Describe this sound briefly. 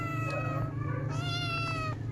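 Kitten meowing over and over.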